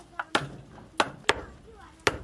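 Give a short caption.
Dry wooden sticks being knocked and struck with a hand tool.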